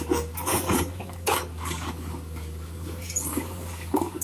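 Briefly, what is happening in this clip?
Crawler excavator's diesel engine running steadily while its bucket scrapes into and lifts broken asphalt and soil.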